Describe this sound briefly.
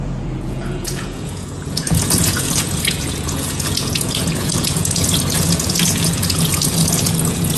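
Kitchen tap running into the sink, water splashing over a hand being rinsed.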